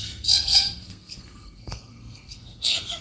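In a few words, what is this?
bird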